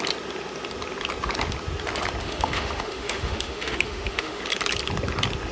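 Green mussel shells clattering and clicking against each other and the nonstick pan as they are stirred with a spatula, in many quick irregular clicks over a steady hiss from the hot pan.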